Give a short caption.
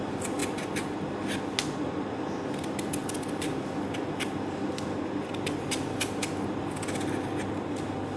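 Kitchen knife paring the skin off a piece of watermelon rind held in the hand: a run of short, crisp, irregular cutting clicks in clusters. A steady low hum runs underneath.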